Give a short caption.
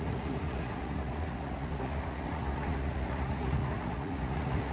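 Class 334 Juniper electric multiple unit heard from inside the passenger saloon, running at speed: a steady low rumble of wheels on rail under the drone of the traction motor cooling fans.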